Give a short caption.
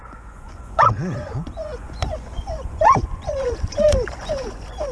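Dog giving three sharp yelps.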